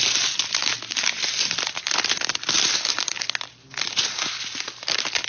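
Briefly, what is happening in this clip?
Small plastic bags of diamond-painting drills crinkling as they are handled and turned over one after another.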